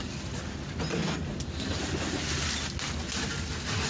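Handling noise from a small steel wood stove and its bubble-wrapped parts being taken out of the firebox: a few light clicks and knocks, about a second in and twice around three seconds.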